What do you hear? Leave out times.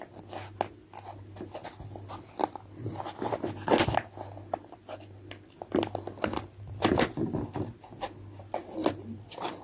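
Hot Wheels packaging being torn open and handled: irregular rips, crinkles and clicks of card and plastic.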